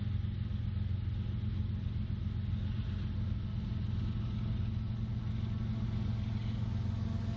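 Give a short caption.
Diesel locomotive running with a steady low rumble.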